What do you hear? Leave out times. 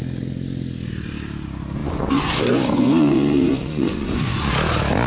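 Dirt bike engine running close by and revving.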